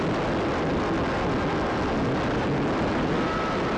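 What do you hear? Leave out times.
Steady running noise of a battery-electric FPV plane in flight: motor and propeller with rushing air, as picked up on board.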